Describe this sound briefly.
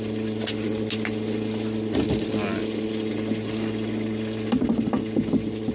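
A steady low machine hum at one fixed pitch.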